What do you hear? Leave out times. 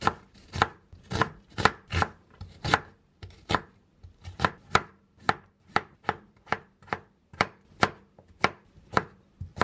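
Kitchen knife chopping potato on a wooden cutting board.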